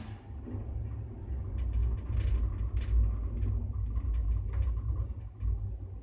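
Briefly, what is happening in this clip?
Elevator car starting off and travelling up the shaft.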